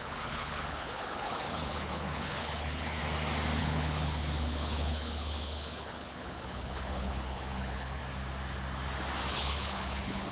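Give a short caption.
Kaaimans River in flood rushing through its estuary.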